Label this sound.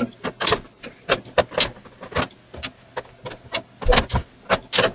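TV back cover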